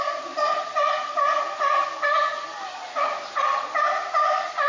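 A bird calling in a long series of short, evenly repeated calls, about two a second.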